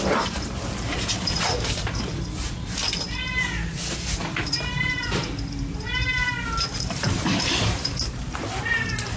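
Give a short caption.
A cat meowing.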